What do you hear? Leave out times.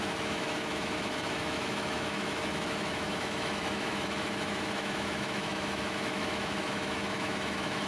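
John Deere 6215R tractor's diesel engine running hard under load on a PTO dynamometer during a power and torque test.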